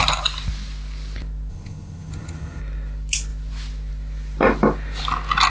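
A few light clicks and knocks from handling the plastic 1984 Tomy Dingbot toy robot: a cluster in the first second, one sharp click midway and two more near the end, over a faint steady hum.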